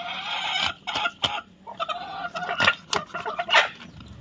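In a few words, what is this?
chicken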